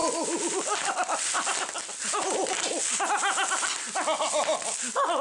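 A woman's voice in a rapid warbling, wavering cry, in several short phrases that jump between pitches, over the crinkling of plastic bubble wrap being squeezed and wrung.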